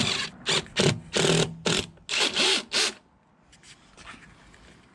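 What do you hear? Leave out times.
DeWalt 20V cordless drill boring holes through the steel body of a Jeep TJ, run in several stretches of quick, stuttering pulses with short pauses between.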